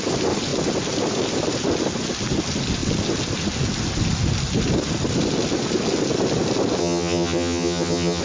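Steady heavy rain falling on a ship's flight deck in a thunderstorm, an even hiss without breaks.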